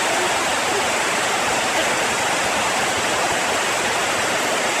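Steady, loud rushing noise with no breaks, even from low to high pitch.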